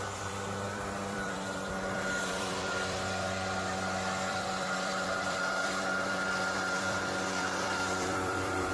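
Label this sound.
backpack blower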